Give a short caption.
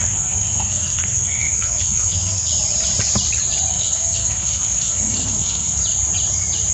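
Insects calling: a steady high drone with repeated trains of rapid ticking.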